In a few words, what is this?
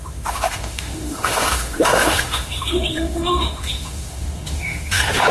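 water splash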